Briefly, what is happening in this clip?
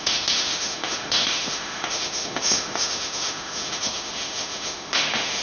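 Chalk writing on a chalkboard: faint scratching strokes with a few sharp taps as words are written.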